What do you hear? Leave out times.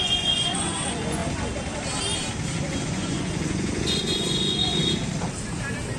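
Busy street traffic: motorcycle and vehicle engines running steadily.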